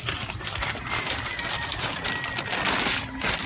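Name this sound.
paper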